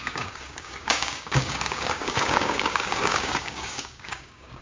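Plastic mailing envelope crinkling and rustling as hands handle it, in a dense burst for a few seconds in the middle with sharp crackles.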